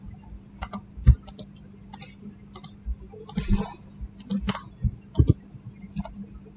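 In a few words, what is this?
computer mouse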